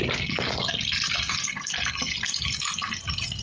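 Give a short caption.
Fish deep-frying in hot oil in a pot: a steady sizzle full of fine crackles and pops.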